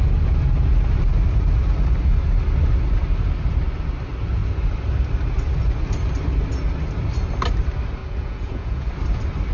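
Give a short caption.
Cabin noise of a 2019 Subaru Forester driving on a soft sandy dirt trail: a steady low rumble from the tyres and engine, with scattered light clicks and rattles.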